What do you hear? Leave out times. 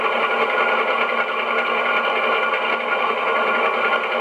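Recorded sound of a British Rail Class 52 Western's twin Maybach diesel engines running steadily, played by a model locomotive's ESU LokSound XL sound decoder through a small speaker, so it lacks any deep bass.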